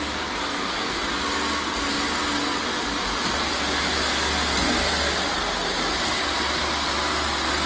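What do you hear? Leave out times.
Vorwerk VR200 robot vacuum cleaner running steadily as it drives across the floor: an even hiss with a low hum underneath.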